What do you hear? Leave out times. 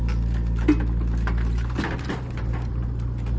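Compact excavator's diesel engine running steadily while its grapple tears apart a timber house: repeated cracking and splintering of boards, with debris clattering down.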